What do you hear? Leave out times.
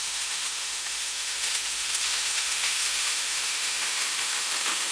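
Asparagus and bell pepper sizzling as they are stir-fried in a nonstick frying pan.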